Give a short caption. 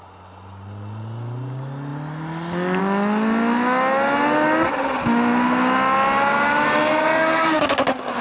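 Honda S2000's 2.0-litre F20C inline-four accelerating hard toward and past, its pitch rising steadily as it revs high through a long gear.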